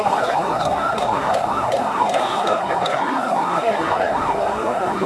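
Police siren yelping, its pitch rising and falling quickly about three to four times a second.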